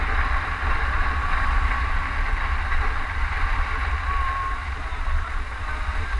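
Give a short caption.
Skis hissing and scraping steadily over packed snow on a downhill glide, with a low wind rumble on the GoPro's microphone.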